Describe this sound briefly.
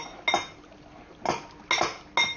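Kitchen utensils clinking repeatedly against glassware, each clink ringing briefly.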